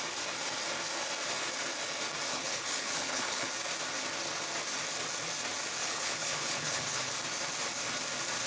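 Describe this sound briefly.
Gasless flux-core MIG welding arc from a Daesung MIG-120SE, crackling and spattering continuously as a long bead is run.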